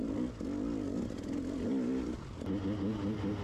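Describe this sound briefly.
2015 KTM 300 EXC two-stroke enduro engine being ridden on a rocky woodland trail, revving up and down constantly as the throttle is worked.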